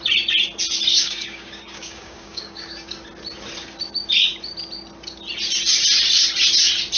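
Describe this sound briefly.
Small pet finches chirping in short scattered bursts.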